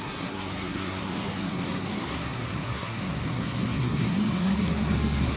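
A low, steady motor-like hum with a few pitched tones, growing louder about halfway through.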